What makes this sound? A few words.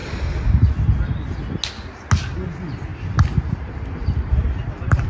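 volleyball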